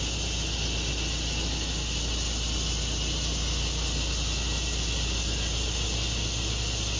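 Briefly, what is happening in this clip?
Sawmill running steadily under power while sawing a catalpa log: a constant low engine drone with a steady hiss above it, unchanging throughout.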